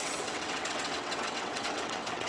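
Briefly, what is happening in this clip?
ZP 23B rotary tablet press running and pressing chicken bouillon cubes: a fast, dense, steady mechanical clatter.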